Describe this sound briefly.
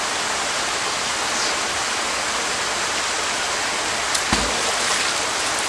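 Steady rush of running water.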